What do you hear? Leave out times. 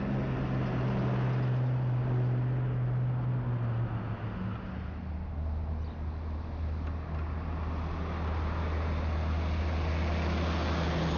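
Heavy diesel trucks, a loaded logging truck among them, passing close by on a highway: a steady engine drone with tyre and road noise.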